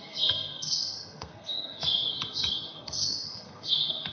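A small bird chirping over and over, short high calls that drop slightly in pitch, about one or two a second, with a few faint clicks in between.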